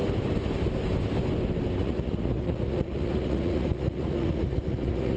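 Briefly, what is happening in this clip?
Wind rush on a bike-mounted camera at road speed, with the engine note of a Honda CBR1100XX's inline-four cruising underneath, its pitch drifting gently up and down with the throttle.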